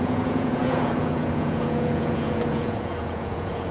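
Truck diesel engine running steadily, heard from inside the cab as a low drone. Its pitch sags slightly, and it drops in level about three seconds in.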